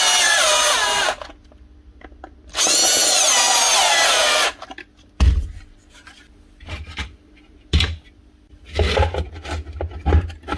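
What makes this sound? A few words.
cordless drill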